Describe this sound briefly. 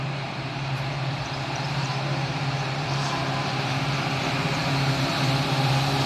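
An approaching express train: the locomotive's steady low hum and the rumble of wheels on rails grow gradually louder as it nears.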